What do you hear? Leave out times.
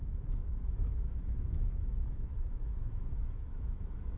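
Pickup truck's engine and tyre rumble heard from inside the cab while it drives across a field.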